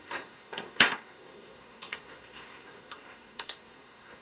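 Irregular small clicks and taps of circuit boards being handled and pressed into the option slot of a West Plus Series PID controller, the sharpest click about a second in.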